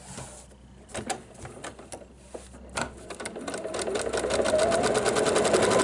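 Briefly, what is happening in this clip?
Electric sewing machine stitching through fabric and foundation paper, running in stretches.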